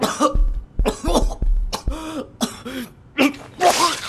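A man chuckling in several short, separate bursts, with a brief "ooh" near the start.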